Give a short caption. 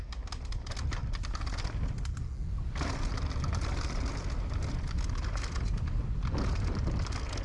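Mountain bike ridden fast on a loose dirt-and-gravel trail.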